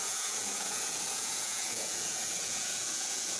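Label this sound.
hiss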